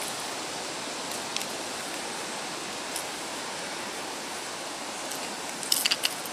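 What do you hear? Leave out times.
Small metallic clicks and jingles of a jointed pike swimbait's hooks, rings and body sections knocking together as it is turned in the hand: a few single clicks.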